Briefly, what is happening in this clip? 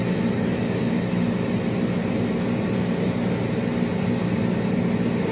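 A vehicle engine idling steadily, a constant low hum that doesn't change.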